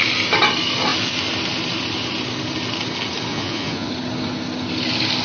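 Hilsa fish heads frying in hot mustard oil in an aluminium wok: a steady sizzle, with a light knock about half a second in and a brief dip in the hiss about three and a half seconds in.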